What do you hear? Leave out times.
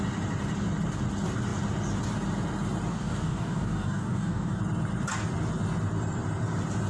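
Tyne and Wear Metro train running along the line, heard from inside the carriage: a steady low rumble of wheels and running gear, with a few sharp clicks from the track.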